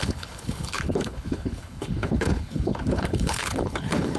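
A flexible solar panel being peeled off an aluminium roof by hand, giving irregular crackling and tearing as the VHB tape and sealant let go and the thin panel bends. Several louder cracks stand out among the crackle.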